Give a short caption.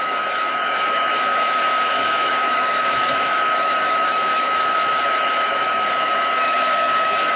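Craft heat tool blowing steadily with a constant high whine, drying the wet, splattered ink on a card.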